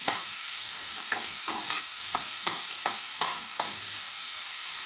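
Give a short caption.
Chopped onions sizzling in hot oil in a non-stick kadai with a steady hiss, stirred with a spatula.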